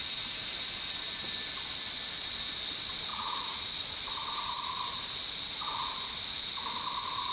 華龍巷, Yuchi Township, Nantou County - In the morning
Cicada sounds, Bird sounds, In the morning
Zoom H2n MS+XY